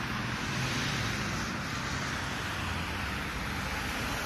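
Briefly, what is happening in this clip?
Road traffic noise.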